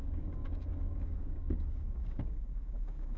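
Suzuki Grand Vitara 2.0's four-cylinder petrol engine and drivetrain rumbling steadily, heard from inside the cabin as it drives slowly over rough dirt, with a few knocks and rattles from the body and suspension over the bumps.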